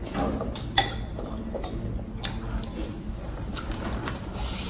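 Eating and shell-peeling sounds from a seafood boil: scattered small clicks and cracks of prawn and crab shells being handled by hand, the sharpest about a second in. A brief soft hiss comes near the end.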